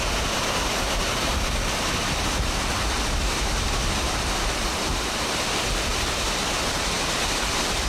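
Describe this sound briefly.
Ocean surf breaking and washing ashore in a continuous, steady rush, with a low rumble of wind on the microphone.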